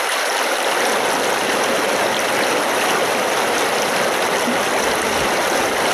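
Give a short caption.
Taiga river flowing over rocks: a steady, unbroken rush of water.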